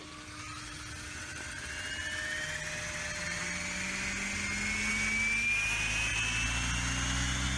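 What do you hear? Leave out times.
T-Rex 700E electric RC helicopter spooling up for takeoff.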